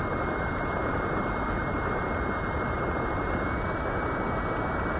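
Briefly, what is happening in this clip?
Onboard audio of a small electric FPV plane in flight: a steady rush of air with a thin, steady whine from its Brotherhobby Avenger 2808 brushless motor and propeller at low throttle.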